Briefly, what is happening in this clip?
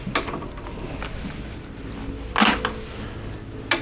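Metal hand tools being handled: scattered sharp clicks and clinks, about a dozen at irregular intervals.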